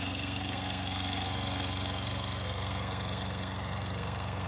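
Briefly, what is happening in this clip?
Kubota B5000 compact tractor's two-cylinder diesel engine running steadily under load as it pulls a plough through the soil.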